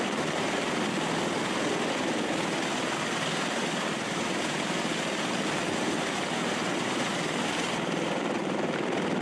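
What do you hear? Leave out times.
MV-22B Osprey tiltrotors running on a ship's flight deck with their proprotors turning: a loud, steady din of turboshaft engines and rotor wash.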